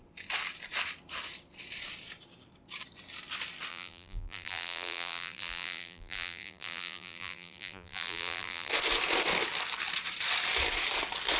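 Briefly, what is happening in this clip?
Parchment paper and aluminium foil crinkling and rustling in irregular bursts as a log of dough is rolled up in them.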